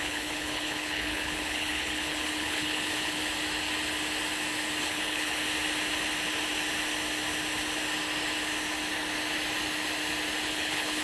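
A hot air rework station blowing onto a laptop motherboard: a steady airflow hiss with a low, even fan hum beneath it. It is heating the solder under a power inductor to desolder it, and the air cuts off at the very end as the inductor comes free.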